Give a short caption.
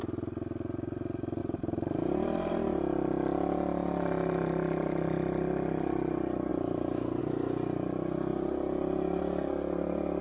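Suzuki LT-R450 quad's single-cylinder four-stroke engine under way, revving and pulling with its pitch climbing, broken by several brief dips in the engine note.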